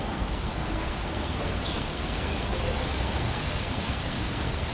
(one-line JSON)
{"title": "Smaragdplein, Amsterdam, Nederland - Populier/ Poplar", "date": "2013-10-18 14:00:00", "description": "(description in English below)\nDe populieren op dit plein maken een ritselend geluid. Voor sommige mensen is dit een rustgevend geluid in de hectische stad, een plek waar je naar de natuur kunt luisteren en tot bezinning kunt komen.\nThe poplars on this square make a rustling sound. For some people this is a soothing sound in the hectic city, a place where you can listen to nature and one can awaken the senses.", "latitude": "52.35", "longitude": "4.90", "altitude": "4", "timezone": "Europe/Amsterdam"}